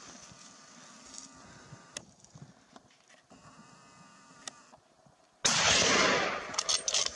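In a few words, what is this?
rifle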